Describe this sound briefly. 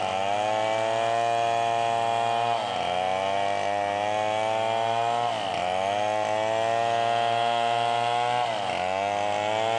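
Two-stroke Shinsaw chainsaw ripping a large acacia log lengthwise, running at high revs under load.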